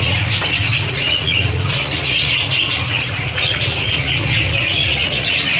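Many small caged birds chirping together in quick, overlapping calls, over a steady low hum.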